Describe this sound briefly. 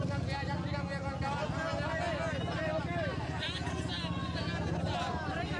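Many voices shouting and talking over one another in a crowd, with a truck's diesel engine idling in a steady low hum underneath.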